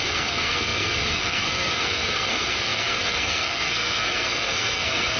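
Pocket gas stove screwed onto a fuel canister, its burner running at a steady, even hiss under a pot of water being brought to the boil.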